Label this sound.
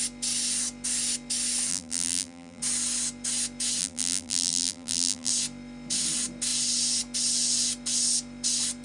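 airbrush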